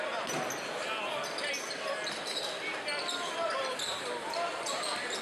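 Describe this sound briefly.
Crowd chatter filling a high school gymnasium, with a basketball bouncing on the hardwood court as it is dribbled.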